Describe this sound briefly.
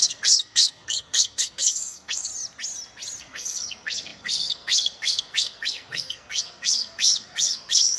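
Infant rhesus macaque crying: short arched whimpering coo notes.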